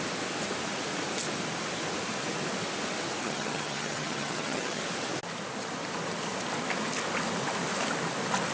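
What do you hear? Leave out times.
Shallow stream rippling over stones, heard as a steady rushing hiss. Its level steps up and down abruptly a few times.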